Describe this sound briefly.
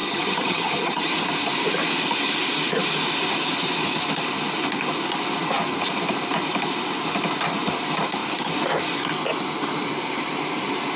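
Sauce frying in a non-stick wok: a steady sizzle with many sharp pops and ticks, and a wooden spatula stirring against the pan.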